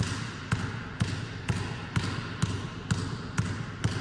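Basketball dribbled on a hardwood gym floor in a low, one-handed in-and-out dribble with the left hand, bouncing steadily about twice a second.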